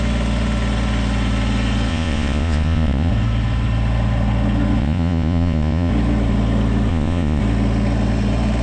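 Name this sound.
tractor engine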